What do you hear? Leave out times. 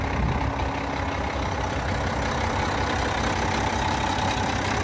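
Mack CL713's 12-litre inline-six diesel idling steadily.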